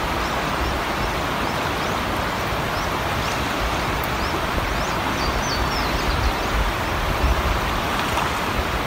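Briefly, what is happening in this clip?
Creek water running steadily over a shallow riffle, a soft even rush.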